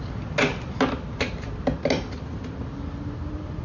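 A few sharp, short clicks and knocks, about five in the first two seconds, as a hard plastic transducer mount bracket is handled and fitted against a boat's transom.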